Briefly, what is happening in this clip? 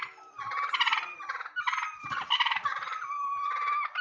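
Domestic turkey toms gobbling and calling in fast, constant strings of short notes.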